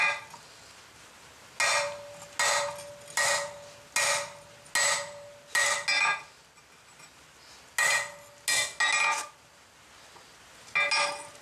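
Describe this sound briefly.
Hand hammer striking red-hot steel bar on an anvil face, each blow ringing with a bright metallic tone: a blacksmith drawing out the rein of flat jaw tongs.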